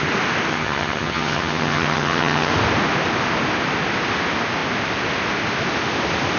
WATRWave small waves breaking at deadman's cove TK SASSMKH8020
A small inlet where waves come to a sandy beach and swirl around some rock formations.
Microphones: Sennheiser MKH 8020 in SASS
Recorder: Zaxcom Maxx
relaxing, shore, splash, ocean, nature, waves, water, beach, field-recording, sea, outside, slosh